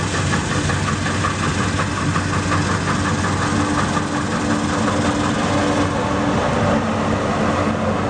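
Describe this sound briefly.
Combine harvesters at work in a grain field: a steady, loud engine drone with the noise of the threshing machinery.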